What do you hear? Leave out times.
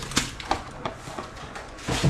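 Foil-wrapped trading card packs being handled and set down in a stack: several short crinkles and light taps, unevenly spaced.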